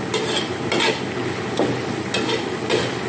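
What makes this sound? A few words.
wok stirring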